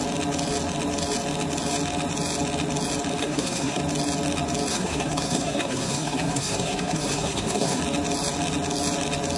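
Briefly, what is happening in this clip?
Fiber laser engraver working a metal handcuff in rapid repeated passes: a steady buzz of several held tones over a hiss, with a fine fast pulsing.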